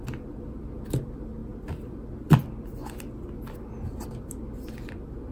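Scattered light clicks and taps from handling a trading-card box and its foil packs, with the sharpest tap about two seconds in.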